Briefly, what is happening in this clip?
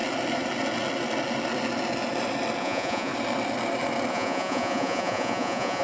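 An engine running steadily at a constant speed.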